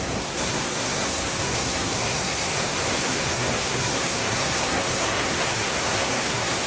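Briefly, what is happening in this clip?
Waterfall rushing steadily over rocks, a dense even roar of water.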